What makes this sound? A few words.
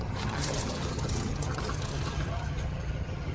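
cat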